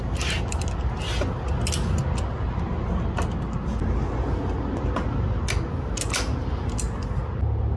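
Metal hand tool being handled, with scattered sharp clicks and clinks over a steady low rumble. The clicks stop about seven seconds in, leaving the rumble.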